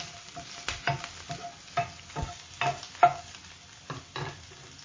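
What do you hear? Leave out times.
Diced onion and garlic sizzling in hot oil in a nonstick frying pan, while a spatula stirs them, scraping and tapping the pan in short irregular strokes.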